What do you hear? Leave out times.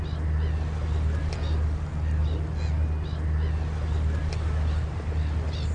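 Waterbirds calling in short, repeated calls over a steady low rumble.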